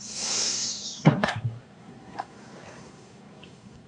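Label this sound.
slurping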